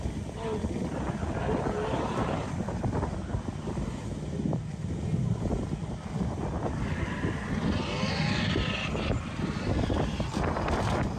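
Hillclimb race car engine being driven hard up a mountain road, revving up and dropping back with each gear change, getting louder near the end.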